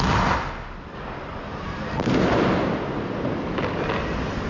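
Lima Fireworks Hi 5 five-shot sky shot firing: two sharp bangs about two seconds apart, each trailing off in an echo, then a few faint pops near the end.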